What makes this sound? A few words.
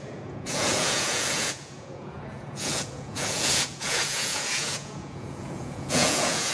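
air gun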